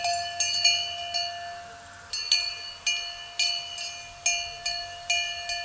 In a pasture field, a beautiful blend with cow bell and church bell. The Seine river is flowing quietly at the backyard.